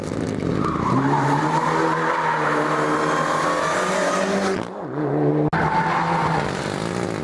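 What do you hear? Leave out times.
Race-prepared Mitsubishi Lancer Evolution engine revving hard, its pitch repeatedly climbing and dropping as the car slides through corners, with tyre squeal over it during the slides.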